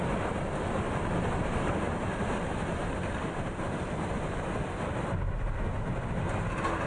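Steady, loud rumbling roar of rushing air and falling snow inside the air-supported Metrodome as its Teflon-coated fiberglass roof fails and snow pours through onto the field. The upper hiss thins slightly about five seconds in.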